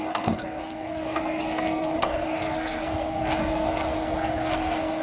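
Coax cables and their metal connectors being handled and hooked up, light metallic clicks and clinks mostly in the first three seconds, over a steady hum.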